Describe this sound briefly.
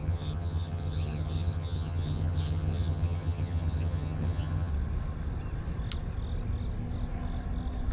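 Crickets chirping in a fast, steady run of high pulses over a constant low city rumble.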